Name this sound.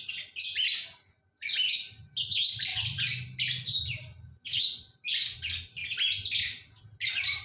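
lovebird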